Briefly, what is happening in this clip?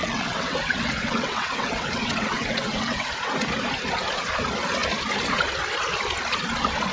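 Small shallow creek trickling steadily over rocks, with the water in a gold pan sloshing as it is dipped and worked in the stream.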